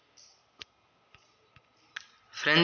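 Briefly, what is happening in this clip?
A few faint, isolated clicks, about five, scattered across a near-silent pause between stretches of a man's speech.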